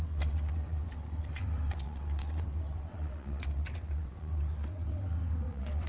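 Scattered metallic clicks and rattles from a mountain bike's chain, cassette and rear derailleur as a rear wheel that came out of its dropouts is worked back into the frame, over a steady low rumble.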